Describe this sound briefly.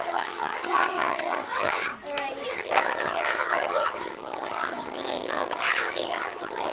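Many children's voices talking over one another: the steady chatter of a busy classroom.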